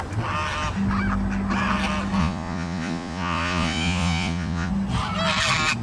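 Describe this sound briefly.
A flock of waterfowl calling over one another, cutting in after a brief silence.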